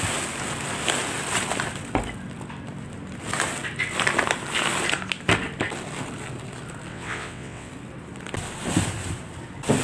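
Thin clear plastic bag crinkling and rustling in irregular bursts as vegetables are taken out of it.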